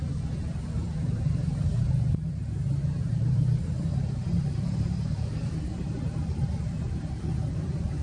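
Steady low drone of a fast passenger ferry's engines as it runs in at speed, with a single sharp click a little over two seconds in.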